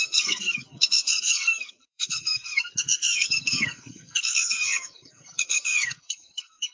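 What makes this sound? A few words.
bird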